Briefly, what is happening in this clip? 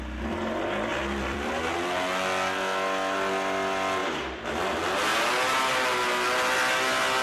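Mini pulling tractor's engine revving loud in a stationary burnout, its hard rubber rear tires spinning on a rubber mat.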